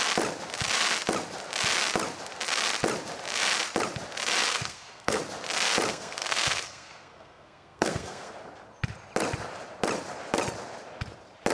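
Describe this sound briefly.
Zeus Fireworks Icon 209-shot compound cake firing.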